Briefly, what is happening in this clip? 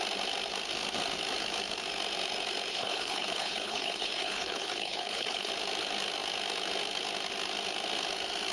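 Tamiya Ford F350 RC truck's electric motor and gearbox whining steadily under way, with the plastic body rattling and tyres crunching over wet gravel, picked up by a camera mounted on the truck itself.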